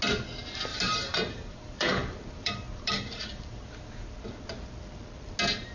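Irregular light metallic clinks, about seven in all, some with a brief ring, as a spoon stirring in a metal double-boiler pot knocks against its sides.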